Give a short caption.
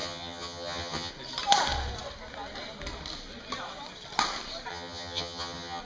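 Echoing sports-hall ambience: indistinct background chatter with scattered sharp knocks from badminton rackets striking shuttlecocks.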